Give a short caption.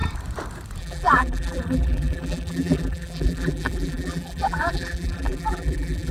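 Children's voices calling and shouting out now and then in short, high-pitched bursts, with quiet stretches between.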